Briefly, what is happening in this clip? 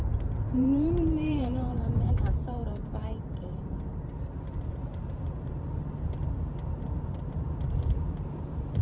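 Car cabin noise while driving: a steady low rumble from the engine and tyres on the road, with a few faint clicks.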